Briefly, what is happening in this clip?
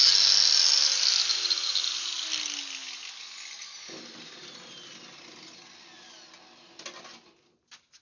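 Makita GA5030 angle grinder with a disc running against a steel mower blade in a vise, stripping off stuck grass and rust.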